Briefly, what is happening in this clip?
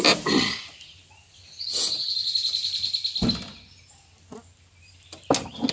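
Knocks and thumps of a person climbing into a canoe and shifting about in it.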